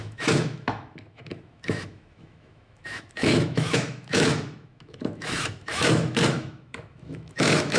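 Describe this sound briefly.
A few knocks of wooden parts being handled.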